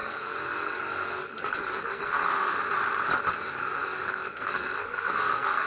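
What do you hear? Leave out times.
Stadium Super Truck's V8 racing engine pulling hard under throttle, heard from inside the cab.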